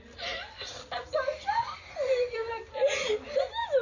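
Young people laughing and making wordless vocal sounds, with a long wavering voiced note in the second half.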